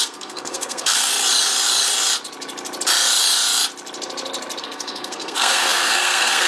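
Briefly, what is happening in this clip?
An opal held against a spinning fine polishing wheel on a lapidary machine, in repeated passes.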